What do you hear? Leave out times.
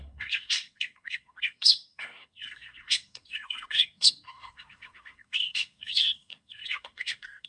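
Pet budgerigars warbling and chattering without a break: a busy, quick run of high chirps, clicks and squeaky notes.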